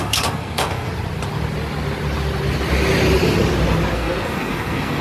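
Three sharp knocks from a steel gate in the first second, then a steady low rumble of road traffic.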